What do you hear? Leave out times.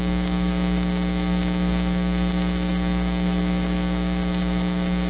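Steady electrical mains hum with a faint static hiss and a few faint clicks, unchanging throughout: the background noise of a blank stretch of a videotape transfer.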